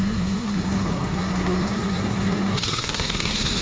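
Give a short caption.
Cicaré ultralight helicopter running in flight: a steady engine and rotor sound.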